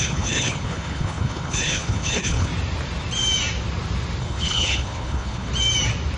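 A bird calling repeatedly: about eight short, high calls, the first four in two quick pairs, then single calls every second or so.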